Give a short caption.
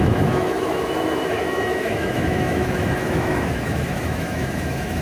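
Union Pacific diesel freight locomotives and a double-stack container train passing close by, engines running and wheels rolling on the rails.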